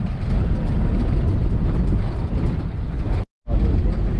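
Steady low rumble of an open-top safari canter driving along a dirt track, engine and road noise. The sound drops out briefly about three and a half seconds in.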